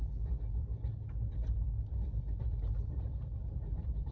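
Steady low rumble of an express train running at speed, heard from inside its closed air-conditioned coach, with scattered faint clicks of the wheels over the track.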